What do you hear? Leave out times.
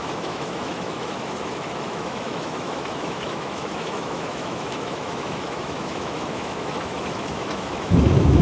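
Steady rain falling, an even wash of splashing drops.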